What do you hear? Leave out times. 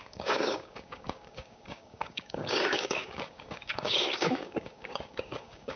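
Close-up, wet slurping and sucking as marrow is drawn from sauce-braised beef bones, in repeated bursts, between bouts of chewing with lip smacks and small clicks.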